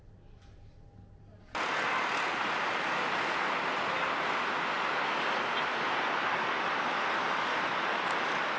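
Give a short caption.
Steady wash of city traffic noise heard from high above the road.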